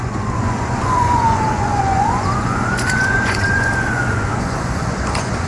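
Emergency-vehicle siren wailing, one slow fall in pitch followed by a rise and a gentle fall, over a steady low hum.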